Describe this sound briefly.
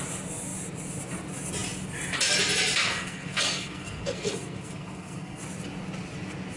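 Irregular clatters and knocks of metal kitchenware being handled.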